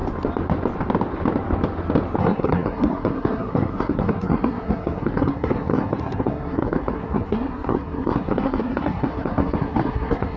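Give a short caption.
A professional fireworks display going off: a dense, continuous barrage of overlapping bangs, pops and crackles, with no let-up.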